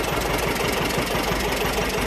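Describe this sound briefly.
John Deere 720 Diesel tractor's two-cylinder diesel engine idling steadily, with a rapid, even beat of firing pulses.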